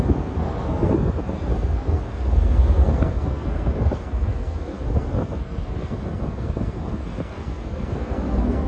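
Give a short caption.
Jet airliner engine noise, a heavy rumbling roar, with wind buffeting the microphone in uneven gusts.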